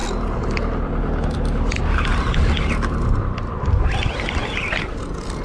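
Spinning reel being cranked while fighting a fish, with scattered sharp clicks over a low rumble of wind on the microphone.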